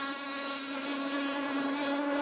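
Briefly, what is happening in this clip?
Seaducer mono-hull RC boat's OS Max 50SX Hyper Ring two-stroke glow (nitro) engine running at speed, a loud buzzing whine that holds a nearly steady pitch throughout.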